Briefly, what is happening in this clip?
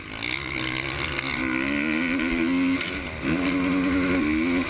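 450-class motocross bike's engine heard from a camera mounted on the bike, revving up in repeated rising surges and dropping between them as the rider accelerates, shifts and rolls off through the corners.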